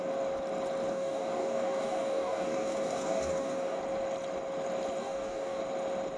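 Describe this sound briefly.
Fast-flowing river rushing over rocks, under a steady ringing tone, the whole slowly fading.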